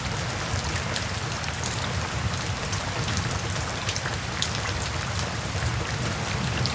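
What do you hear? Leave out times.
Steady rain falling.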